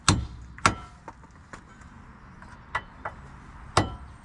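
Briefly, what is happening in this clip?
Hammer striking a steel punch to drive out a bolt: many sharp metallic blows in irregular runs, some in quick succession, with short pauses between.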